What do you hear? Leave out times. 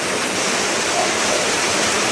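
Steady rain falling on leaves, an even hiss with no letup.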